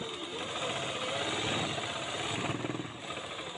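Sewing machine running at speed, stitching satin fabric: a rapid, even rattle of needle strokes that is loudest in the middle and eases off near the end.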